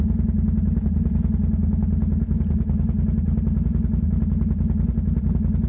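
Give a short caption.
Can-Am Outlander 1000 ATV's V-twin engine running steadily as it rides along a dirt trail.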